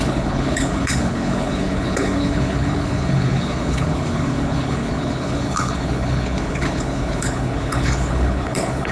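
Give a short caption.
Fork and spoon clinking and scraping on a ceramic plate of noodles during eating: scattered sharp clinks.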